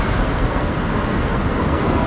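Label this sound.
traffic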